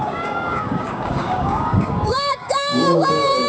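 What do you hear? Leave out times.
A spectator yelling long, held shouts of encouragement at a runner.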